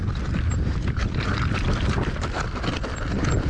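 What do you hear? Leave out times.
An electric mountain bike rolling over a rocky mountain path: rapid, irregular knocking and rattling of tyres and frame on stones over a steady low rumble.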